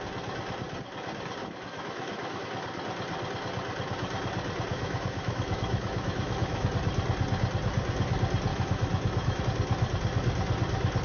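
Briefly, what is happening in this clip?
Boat diesel engine running with a fast, even beat.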